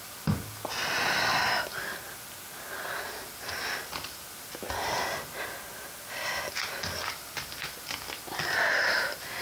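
A person breathing during a stretching exercise: about five long, faint breaths, with a few soft knocks of hands and feet on an exercise mat.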